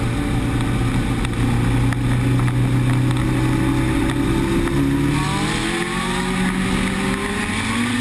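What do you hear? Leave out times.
Legend race car's Yamaha four-cylinder motorcycle engine at racing speed, heard from inside the cockpit.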